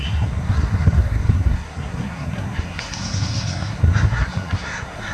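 A bird calling, a sound taken for a duck: a quick series of about five short calls a little over three and a half seconds in, over a steady low rumble.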